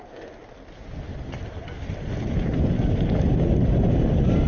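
Wind rushing over the microphone and mountain-bike tyres rolling on a gravel trail, building steadily louder from about a second in as the bike gathers speed downhill.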